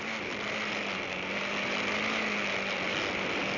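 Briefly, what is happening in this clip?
KTM 690 Enduro R single-cylinder motorcycle engine running at low trail speed, heard from the rider's own bike under a steady rushing hiss, with scattered knocks and rattles from the rough dirt track.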